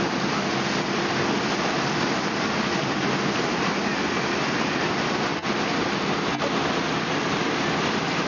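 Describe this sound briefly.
Muddy flash-flood water rushing steadily across a street, with a steady engine hum underneath from a JCB backhoe loader working in the flow.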